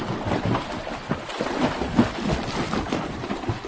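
Dolphins splashing hard at the surface, a continuous churning rush of water with many small slaps and spatters.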